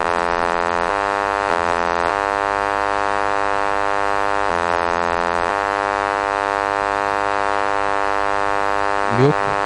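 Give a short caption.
Steady electrical mains hum and buzz on the church's sound-system feed, unchanging throughout.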